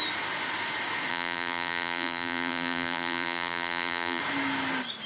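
Electrolux Dolphin 1000 cylinder vacuum cleaner running, a steady rush of air over its motor hum. A few clicks just after five seconds, then the motor begins to wind down.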